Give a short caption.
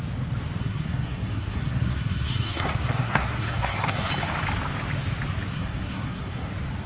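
Macaques splashing as two of them wrestle in a pond.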